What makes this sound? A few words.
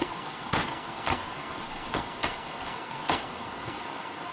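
bamboo pole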